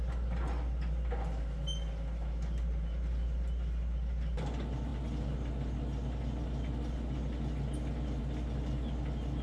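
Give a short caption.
Excavator's diesel engine running at high throttle.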